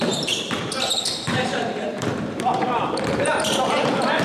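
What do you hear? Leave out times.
Basketball bouncing and dribbling on a hardwood gym floor during play, amid players' voices, all echoing in a large hall.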